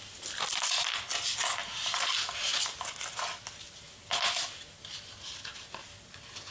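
Crinkling and tearing noises from a roll of double-sided tape being handled and its end picked and peeled from the roll, in several short bursts, the loudest about half a second in.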